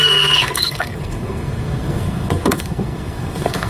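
PetMoll rechargeable compact washing machine's motor running with a steady whine and hum, then cutting off under a second in as its wash timer runs out, followed by a short beep. Two sharp clicks come about two and a half seconds in.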